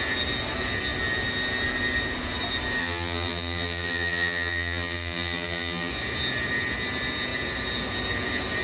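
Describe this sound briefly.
Biesse Rover A CNC boring and routing centre running, a steady high-pitched whine of several tones over machine noise.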